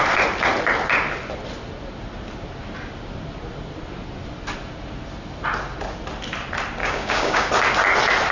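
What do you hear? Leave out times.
Audience applauding in two bursts.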